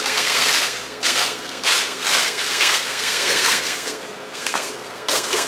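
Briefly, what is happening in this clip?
Plastic bubble wrap rustling and crinkling in uneven bursts as a wrapped item is handled and pushed into a cardboard box.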